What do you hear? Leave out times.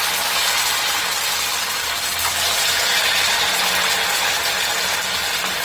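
Marinated chicken pieces deep-frying in hot oil in a kadai, a dense bubbling sizzle.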